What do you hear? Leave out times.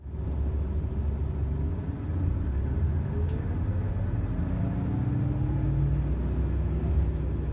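Cabin sound of a 2001 Orion V diesel bus, its Detroit Diesel Series 50 EGR engine and Allison automatic transmission running.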